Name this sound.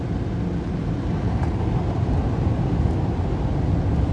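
car wash dryer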